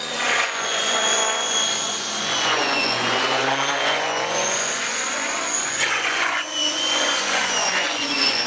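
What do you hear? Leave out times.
Electric-converted Thunder Tiger Raptor 90 radio-control helicopter flying aerobatics overhead: a high motor and gear whine that rises and falls in pitch, over rotor-blade noise that swells and fades as it manoeuvres.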